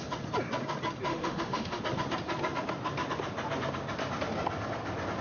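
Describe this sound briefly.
A 10.25-inch gauge 2-4-2T tank steam locomotive passing at speed.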